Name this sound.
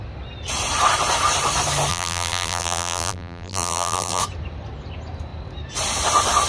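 aerosol spray can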